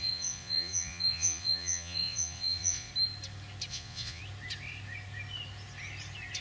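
A small songbird singing: a high two-note phrase repeated about twice a second, giving way after about three seconds to sharp chirps and varied warbling. A faint steady low hum runs underneath.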